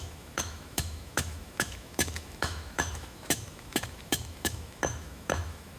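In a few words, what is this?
hatchet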